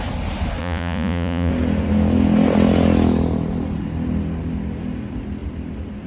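A small box truck overtakes close by. Its engine drone swells to its loudest about two and a half seconds in, then fades as the truck pulls ahead.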